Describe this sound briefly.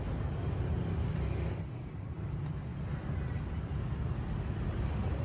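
Steady street traffic noise: a low rumble of passing vehicle engines.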